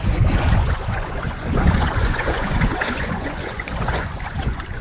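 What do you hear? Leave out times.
Water rushing and splashing along the wooden hull of a dug-out outrigger sailing canoe under way, with a crackle of small splashes.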